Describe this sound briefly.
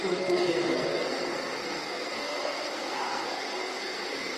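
Steady background noise of a large indoor sports hall, an even hum with no rhythm.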